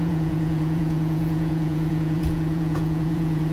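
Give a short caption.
Diesel engines of parked fire apparatus running steadily, a constant low hum and rumble.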